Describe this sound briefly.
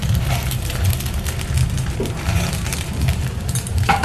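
Thin rice-flour crepe sizzling softly in a greased frying pan. A metal spatula scrapes against the pan a few times, in short strokes, as the crepe is filled and rolled.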